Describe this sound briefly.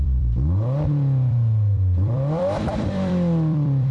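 2022+ Subaru WRX turbocharged 2.4-litre flat-four through a COBB stainless steel cat-back exhaust.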